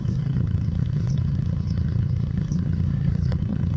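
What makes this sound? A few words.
engine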